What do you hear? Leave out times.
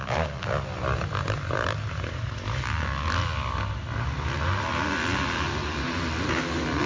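Several motocross dirt bike engines running and revving on a dirt track, their pitch rising and falling with the throttle, with scattered sharp crackles.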